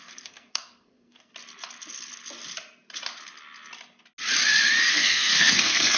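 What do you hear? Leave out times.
Remote-control toy robot on a tile floor: a quiet motor hum and light clicks and knocks as it drives about.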